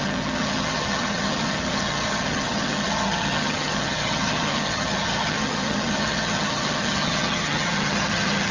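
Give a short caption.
A John Deere X485 garden tractor's 25 hp liquid-cooled, fuel-injected Kawasaki V-twin runs as the tractor drives about.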